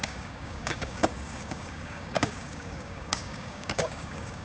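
A rugby ball slapping into players' hands as it is caught and passed, about seven sharp slaps at irregular intervals, with two close together about two and a half seconds in.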